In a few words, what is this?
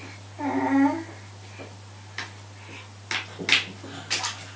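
bath splashing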